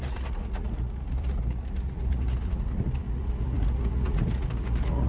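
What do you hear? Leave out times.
Heavy rain pelting the car and camera, with a deep steady rumble underneath and a patter of drop hits.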